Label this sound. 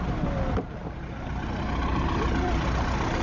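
traffic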